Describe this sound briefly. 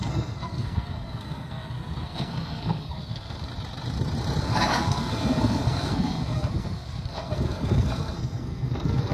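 John Deere 5065E tractor's diesel engine running steadily as the tractor drives its front blade against a tree trunk to push it over.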